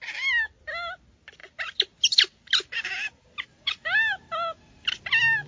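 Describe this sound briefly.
Baby macaque crying.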